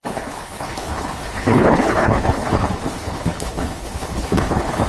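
Thunderstorm sound: steady rain with a rolling rumble of thunder that swells loudest about one and a half seconds in. It cuts off suddenly at the end.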